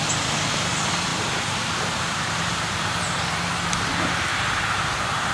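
An engine idling steadily as a low hum, with a few faint high chirps from birds.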